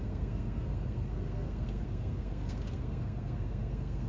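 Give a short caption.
Steady rushing noise of wind buffeting the microphone, mixed with water pouring from a waterfall that falls off a cliff onto a roadside.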